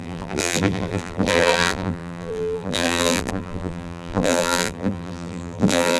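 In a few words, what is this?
ratchet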